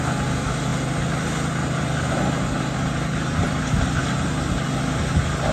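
A motor running with a steady low drone, over the background noise of a building site, with a few brief knocks about halfway through and near the end.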